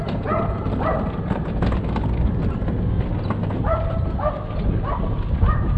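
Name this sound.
dog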